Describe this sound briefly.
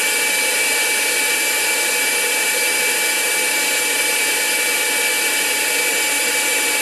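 Electric heat gun (paint stripper) running steadily, its fan blowing hot air with a steady high-pitched whine.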